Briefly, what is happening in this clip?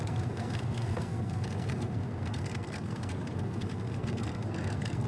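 Steady road and engine rumble of a moving car, heard from inside the cabin.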